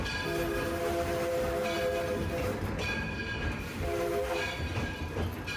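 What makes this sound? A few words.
steam whistle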